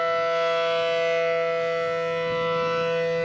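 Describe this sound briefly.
ACA Allertor 125 rotating warning siren.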